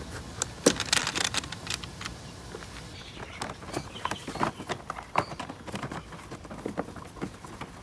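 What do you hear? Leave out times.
Scattered clicks, taps and plastic knocks of hand reassembly on a Honda Elite 50 scooter: the battery strap and plastic body panels being fitted back by hand. A few sharper clicks stand out among the softer handling noise.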